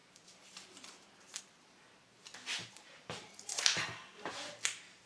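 Duct tape crackling in short, sharp rips as it is handled and wrapped around a curtain cord join, several times, loudest just before four seconds in.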